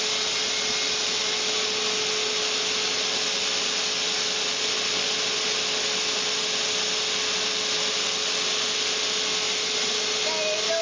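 Vacuum cleaner running steadily through its hose: an even rushing hiss with a steady hum underneath.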